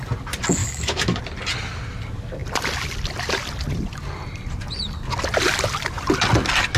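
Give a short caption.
Water splashing as a small snook is reeled alongside the boat and thrashes at the surface.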